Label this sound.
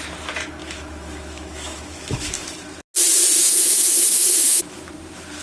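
pipe hiss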